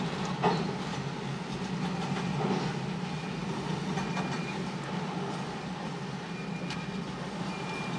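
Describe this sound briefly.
CN freight train of loaded bulkhead flatcars rolling steadily past, its steel wheels rumbling and clacking over the rails, heard from inside a car.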